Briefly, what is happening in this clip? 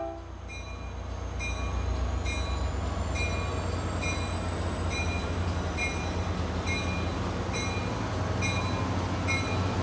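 Caltrain EMD F40PH diesel locomotive No. 916 passing close by with its engine running, sounding its multi-chime horn.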